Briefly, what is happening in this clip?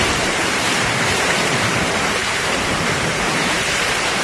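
Typhoon wind and heavy rain: a steady rushing noise with no let-up.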